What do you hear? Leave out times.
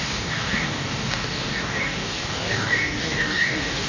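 Steady low outdoor background noise.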